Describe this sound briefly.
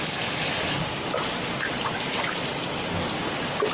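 Tap water running into a steel bowl of mackerel while gloved hands slosh and rub the fish clean.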